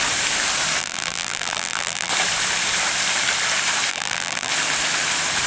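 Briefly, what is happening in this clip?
Steady outdoor background hiss.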